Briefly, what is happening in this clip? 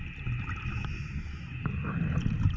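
Scuba diver breathing underwater through a regulator.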